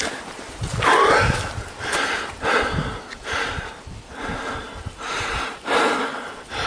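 A hiker's heavy breathing from the exertion of climbing a steep trail: a loud exhale about a second in, then breaths roughly once a second.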